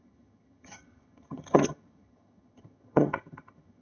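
A few short knocks and rustles from plastic toy figures being handled and moved by hand. They come at about a second in, just before two seconds (the loudest) and just after three seconds, with quiet between.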